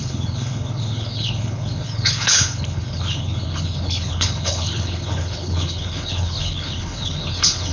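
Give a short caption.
A steel fork and knife clinking against a ceramic bowl and a metal tray while a roast pig head is eaten and cut, with a handful of sharp clinks at irregular intervals.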